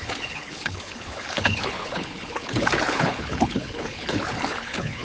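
Water sloshing and lapping around a small wooden boat moving through calm water, with scattered light knocks and a louder splash about two and a half seconds in.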